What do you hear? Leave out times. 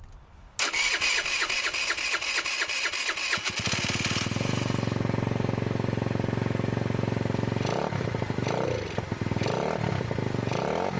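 GY6 80cc big-bore scooter's single-cylinder four-stroke engine, fitted with a Mikuni flat-slide carburettor.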